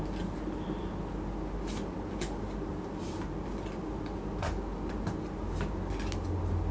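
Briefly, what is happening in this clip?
Tarot cards being picked from a deck fanned out on a cloth-covered table: scattered soft clicks and taps of card on card.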